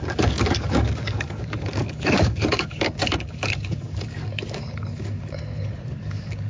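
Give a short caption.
Plastic wiring-harness connectors clicking and rattling as they are unplugged from behind a pickup's dashboard stereo.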